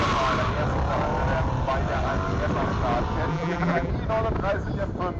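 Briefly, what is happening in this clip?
Drift cars sliding through a corner, engines held at high revs while the rear tyres spin and smoke, loud and steady.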